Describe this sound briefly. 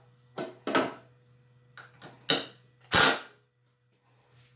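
Hard plastic clicks and clunks from handling cordless impact drivers and their battery packs: about six sharp knocks at uneven intervals.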